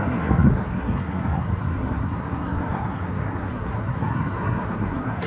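Wind blowing on the microphone in open ground, a steady low rumble with a stronger gust about half a second in.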